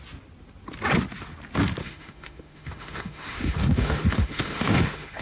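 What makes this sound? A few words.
backpack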